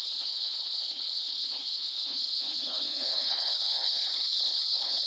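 Small waterfall pouring onto rock and shallow water: a steady hiss of falling and running water, a little louder from about halfway through.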